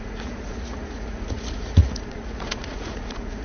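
Rabbits chewing and nibbling dry hay, heard as small scattered crunching clicks, with one louder low thump about one and a half seconds in.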